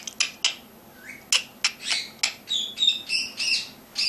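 Puppy's teeth clicking on a rubber toy ball a few times, then about five short, high squeaks as the ball is chewed.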